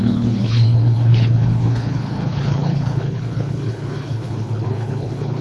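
A low, steady motor hum that fades away near the end, with two faint clicks about half a second in.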